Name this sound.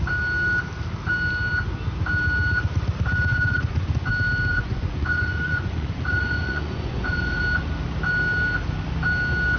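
reversing alarm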